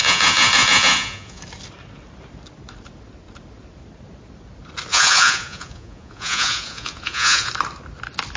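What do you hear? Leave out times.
Sequins and glitter rattling in small plastic cases as they are shaken out onto slime.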